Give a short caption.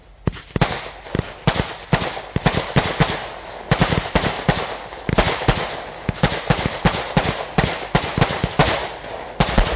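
Lesli Dezemberfest 512-shot compound firework cake firing.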